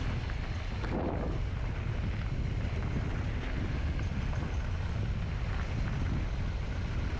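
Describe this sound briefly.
Wind buffeting the action camera's microphone over tyres crunching on gravel and the mountain bike rattling on a fast descent of a rough track, with many small knocks.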